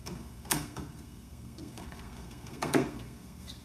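Sharp plastic clicks and taps from a 2003 Lincoln Navigator instrument cluster's plastic housing and black surround being handled and pressed into place. There is a loud click under a second in, a weaker one just after it, and a small group of clicks near three seconds.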